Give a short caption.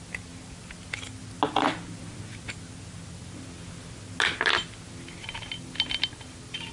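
Small metal parts of a Crosman 761XL air gun clicking and clinking as its metal tube is handled and knocked to free an inner part.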